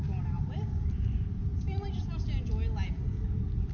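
A person talking over a steady low rumble.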